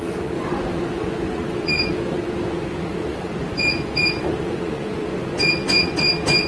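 Key-press beeps from a CNY computerised embroidery machine's control panel as its buttons are pressed. There is one short beep, then two, then a quick run of about three a second near the end, over a steady low hum.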